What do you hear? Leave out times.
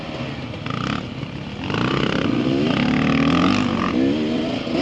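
Dirt bike engines revving up and down over and over as they ride a twisting trail.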